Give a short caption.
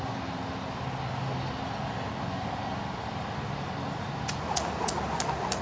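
A low background hum of distant traffic.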